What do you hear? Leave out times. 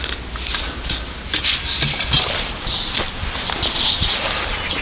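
Spade digging in soil, with scattered scrapes and knocks.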